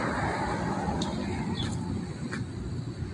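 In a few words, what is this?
traffic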